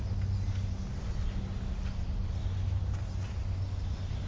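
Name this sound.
dog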